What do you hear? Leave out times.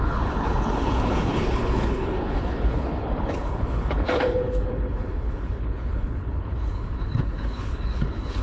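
City road traffic heard from a moving bicycle, over a steady low rumble.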